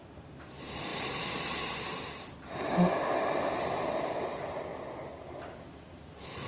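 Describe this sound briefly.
A man's slow, deep breathing.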